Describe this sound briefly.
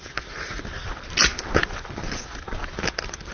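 Footsteps and rustling of leaves as someone walks up to a fence.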